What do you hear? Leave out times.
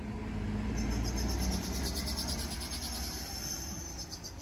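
City street traffic.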